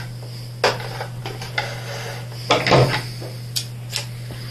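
A few light clicks and knocks, with one small cluster about three seconds in, from handling a sewing machine as the stitched cloth is taken out from under the needle, over a faint steady low hum.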